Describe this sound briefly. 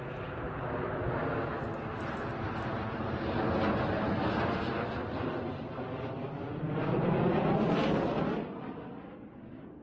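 A US Marine Corps F/A-18 Hornet's twin jet engines as the fighter flies past low on approach.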